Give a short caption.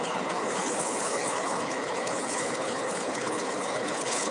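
Miniature railway passenger cars running along the track behind a small steam locomotive: the steady running noise of wheels on the rails.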